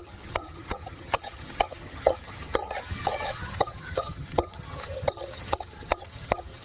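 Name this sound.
spatula in pan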